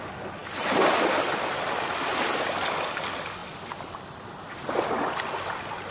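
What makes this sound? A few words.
waves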